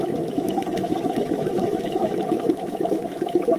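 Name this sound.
water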